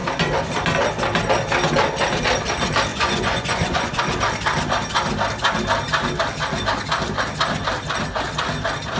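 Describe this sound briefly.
8-horsepower Clayton & Shuttleworth steam engine running steadily.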